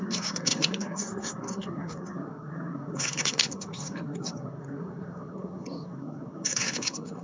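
Small scissors snipping through fabric backed with fusible web, in short clusters of snips: near the start, about three seconds in, and again about six and a half seconds in.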